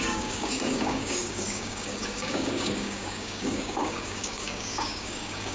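Hot frying oil sizzling and dripping in a pot as fried onions are lifted out with a strainer. A few light clicks sound under a second in, about 4 s in and about 5 s in.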